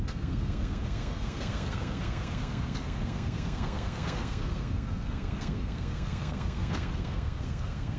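Wind buffeting the microphone in a steady low rumble, with waves washing against the jetty rocks.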